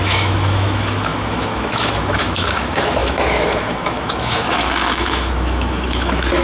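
A person eating spicy hot pot close to the microphone: quiet chewing with a few small clicks, and a short slurp about four seconds in as the bowl is brought to the mouth.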